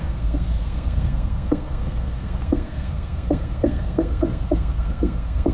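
Marker on a whiteboard: a run of about ten short taps and strokes, most of them close together in the second half, over a low steady room hum.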